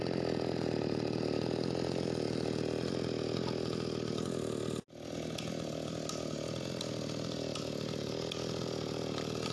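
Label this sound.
chainsaw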